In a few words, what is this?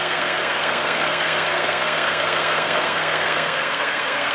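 tractor engine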